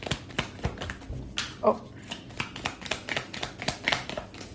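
Deck of tarot cards being shuffled by hand, a quick irregular run of card clicks and snaps, several a second, to draw a clarifier card. A brief short vocal sound about one and a half seconds in.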